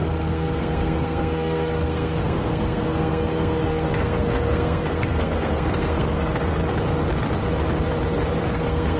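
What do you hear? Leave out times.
Speed boat's engine running steadily at speed, a constant drone, with wind rushing over the microphone.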